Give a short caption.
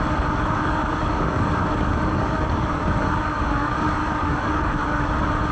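Drone's electric motors and propellers whining steadily in flight, the pitch of the whine drifting a little up and down, over a low rumbling noise.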